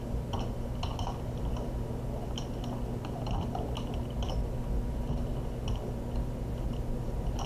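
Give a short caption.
Computer keyboard being typed on in quick runs of keystrokes with short pauses between them, over a low steady hum.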